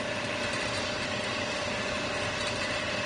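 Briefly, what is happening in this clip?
A workshop machine's electric motor running steadily with a constant hum.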